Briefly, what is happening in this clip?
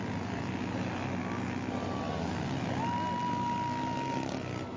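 Several 140cc four-stroke pit bike engines racing, revving up and down as the bikes work through the turns.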